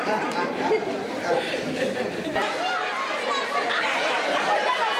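A roomful of schoolchildren chattering at once, many overlapping voices with no single speaker standing out.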